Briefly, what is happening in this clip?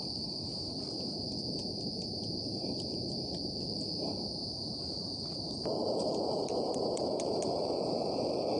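Insects chirring in a steady high drone.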